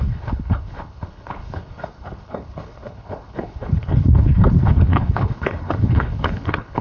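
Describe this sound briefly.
Hoofbeats of a ridden horse on a packed dirt lane, the horse coming up at a brisk pace, passing close and moving away.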